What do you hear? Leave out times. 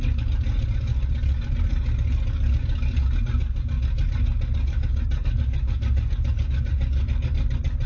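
Motorboat running steadily at speed: a steady low engine rumble with the wake churning and splashing behind the stern.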